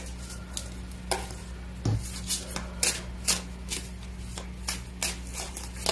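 Tarot deck being shuffled by hand, the cards making short, crisp strokes about twice a second, over a low steady hum.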